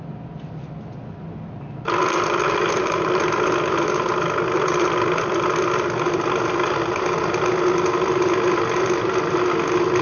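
Electric countertop blender switched on about two seconds in and running steadily at speed, liquidising cut fruit and water into juice.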